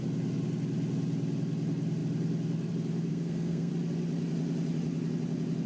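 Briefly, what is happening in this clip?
Western Star truck's Cummins ISX diesel on the Jacobs engine brake, loud and steady.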